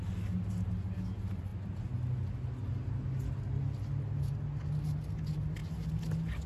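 A steady low engine-like hum, dropping slightly in pitch about two seconds in and rising again near the end.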